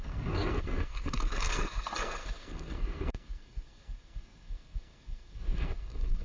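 Water splashing and sloshing as a bass is let go over the side of a kayak, lasting a couple of seconds; about three seconds in comes a single sharp click, then brief handling noise from the rod and reel.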